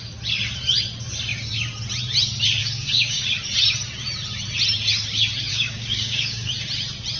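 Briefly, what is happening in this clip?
Birds chirping in a dense, rapid, continuous chorus of short high-pitched notes.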